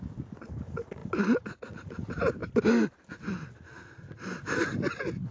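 Excited wordless yells and breathless, gasping laughter from people chasing an animal on foot. Scattered knocks and rustles run underneath.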